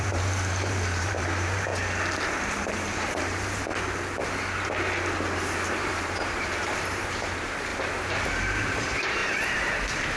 Dieffenbachstraße, Berlin, Deutschland - Soundwalk Dieffenbachstrasse
Soundwalk: Along Dieffenbachstrasse
Friday afternoon, sunny (0° - 3° degree)
Entlang der Dieffenbachstrasse
Freitag Nachmittag, sonnig (0° - 3° Grad)
Recorder / Aufnahmegerät: Zoom H2n
Mikrophones: Soundman OKM II Klassik solo